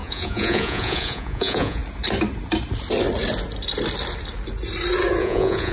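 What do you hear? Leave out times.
Corn kernels frying in hot oil in an iron kadai, sizzling, while a metal ladle scrapes and clinks against the pan as they are stirred, in irregular strokes.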